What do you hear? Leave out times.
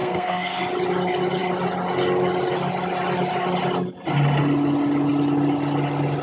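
K40 40 W CO2 laser cutter running a cut in plywood, its stepper motors driving the laser head with a steady pitched hum.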